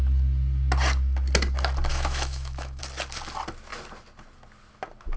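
Plastic shrink-wrap crinkling and tearing in irregular rustles and rips as a hand works it off a sealed trading-card box. A low hum fades out over the first three seconds or so.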